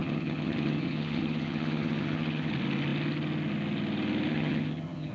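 Modified pulling tractor's engine idling at the starting line before the pull, a steady note that rises slightly about a second in and eases back about four and a half seconds in.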